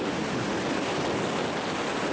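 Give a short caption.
Ocean surf breaking and washing through the shallows in a steady rush, with wind buffeting the microphone.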